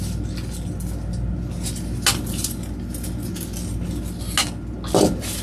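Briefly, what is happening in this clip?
Artificial greenery stems being handled on a craft table.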